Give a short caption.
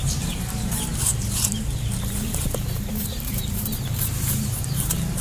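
Baby rabbits gnawing and chewing a raw apple.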